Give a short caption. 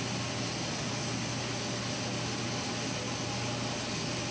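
Steady, loud rushing hiss of kitchen machinery or ventilation.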